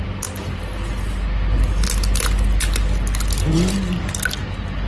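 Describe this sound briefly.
Kitchen utensils clinking and tapping against bowls and dishes in scattered sharp strikes.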